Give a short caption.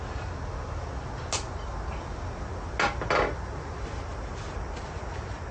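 Clinks and knocks of a spoon, bowl and bottle on a glass tabletop.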